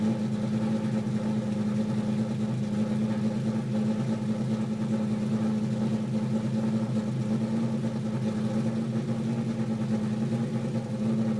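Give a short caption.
Fully built Honda B18C (JDM GSR) four-cylinder engine on a cold start.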